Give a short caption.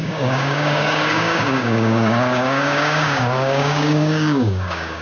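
Rally car engine at full throttle, revs climbing and dropping again and again through gear changes and lift-offs for corners, with a hiss of tyres sliding on loose gravel.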